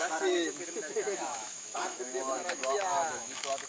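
Indistinct voices talking over a steady high-pitched hiss, with a few small clicks near the end.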